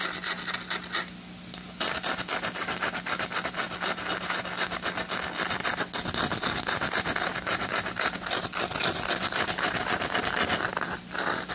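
Rapid, continuous scratching and rubbing on a hard shell, with a short pause about a second in.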